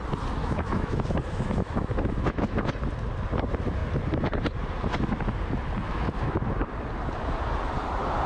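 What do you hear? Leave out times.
Wind rushing over an action camera's microphone with tyre and road noise as an electric scooter rides along a road.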